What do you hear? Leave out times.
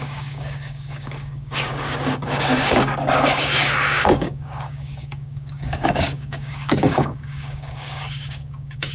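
Cardboard packaging handled by gloved hands: the box and its inner tray scraping and rubbing as they are slid apart and unfolded, with paper rustling and scattered taps.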